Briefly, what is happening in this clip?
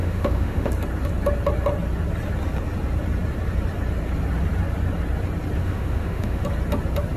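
A steady low mechanical rumble with scattered light clicks and knocks over it.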